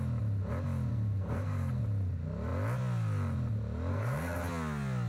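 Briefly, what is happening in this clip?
Yamaha MT-07's 689 cc parallel-twin engine, fitted with an Arrow Works aftermarket exhaust, being revved while standing still.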